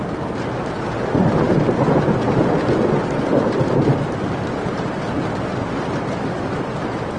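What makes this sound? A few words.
rain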